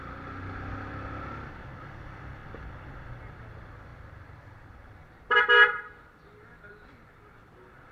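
Motorcycle running at low speed, with steady engine and road noise, then a vehicle horn sounds loudly in two quick toots about five seconds in.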